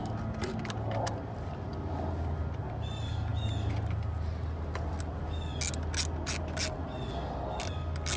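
Hand socket ratchet clicking rapidly, about three clicks a second, from about five and a half seconds in as a bolt is run in, with short bird chirps and a low steady hum in the background.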